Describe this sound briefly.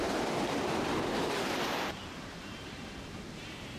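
Surf washing up a beach: a wave swells to a peak.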